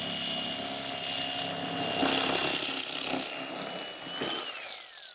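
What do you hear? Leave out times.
Electric fillet knife running steadily with a high motor whine as it slices a striped bass fillet off the skin.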